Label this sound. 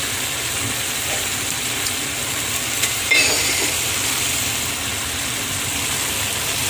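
frying food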